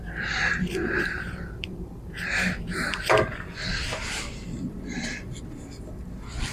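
Hands rubbing and rustling against wiring in an engine bay, with one sharp click about three seconds in.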